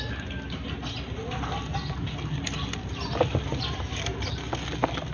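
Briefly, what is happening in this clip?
Dry amaranth seed heads rustling as they are shaken and rubbed over a plastic basin, with seeds pattering into it in scattered light ticks.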